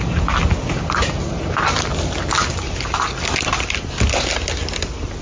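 Footsteps crunching at an even walking pace, then a brief run of quicker, irregular crunches and clicks about three to four and a half seconds in.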